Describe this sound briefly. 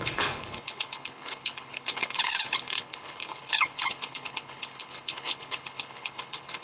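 Chef's knife chopping bell and poblano peppers into strips on a wooden cutting board.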